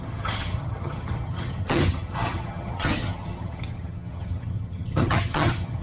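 A few sharp knocks or clunks, the loudest about one and a half seconds in and a close pair near the end, over a low steady hum.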